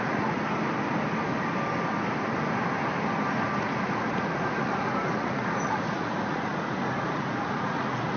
Riva Ostiense, 5
Sounds of the River, and streets Ponte dellIndustria and Lungotevere dei Papareschi